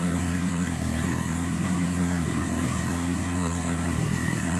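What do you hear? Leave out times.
Classic cars' engines idling and rumbling as they creep past one after another in a slow line.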